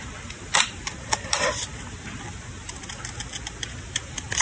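Small craft scissors snipping through thin cardstock: a few faint, sharp clicks against near silence, the clearest about a second in and a small cluster near the end.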